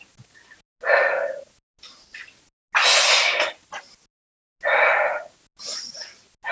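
A person breathing hard close to the microphone during a workout: four breaths, each well under a second and about two seconds apart, with silence between them.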